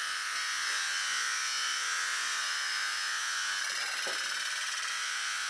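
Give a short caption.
Candle-powered tin pop-pop steam boat, its boiler diaphragm buzzing steadily at a fast even rate.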